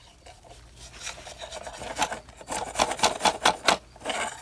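Dry hay scraping and rustling against the metal hay probe and a plastic sample bag as the core sample is worked out of the probe into the bag. The scraping comes in irregular strokes that grow from about half a second in and are loudest in a run of quick strokes in the middle.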